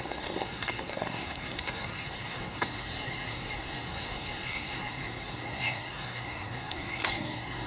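Mostly quiet, with about five sharp clicks and knocks as a baby monkey grabs and pulls at the legs of a camera tripod. The loudest knock comes about three-quarters of the way through.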